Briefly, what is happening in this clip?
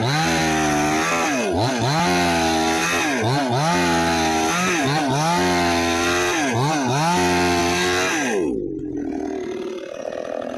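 Nagano MN 6000 two-stroke gasoline chainsaw cutting through a log.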